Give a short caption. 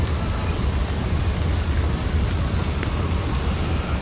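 Steady outdoor background noise.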